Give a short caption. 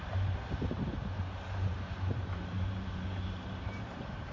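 Diesel locomotive engine running as it slowly pulls a short train away, a steady low hum.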